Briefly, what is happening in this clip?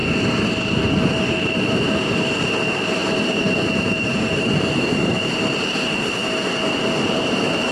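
F-16 fighter jet engine idling on the ramp: a steady high-pitched turbine whine over a rushing noise, with a lower hum that fades in and out.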